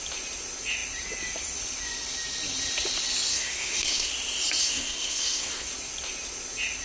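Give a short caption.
Tropical rainforest ambience: a steady high insect chorus, with a few short animal calls and scattered clicks.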